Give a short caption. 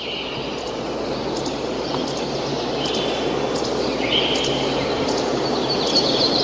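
Rural outdoor ambience: birds calling in short, repeated phrases over a steady background rush.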